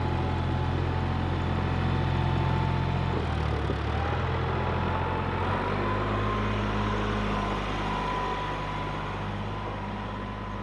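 Ford compact tractor's engine running steadily as the tractor drives along with a load of logs on the loader. Its note shifts about three seconds in and again about five and a half seconds in, with a faint whine above it.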